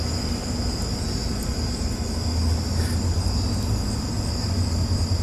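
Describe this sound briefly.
Crickets trilling steadily in one continuous high note, with a low steady hum underneath.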